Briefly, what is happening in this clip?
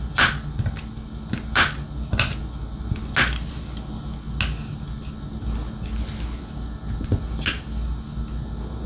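Diamond painting drill pen tapping drills down onto the canvas, about a dozen sharp, irregularly spaced clicks.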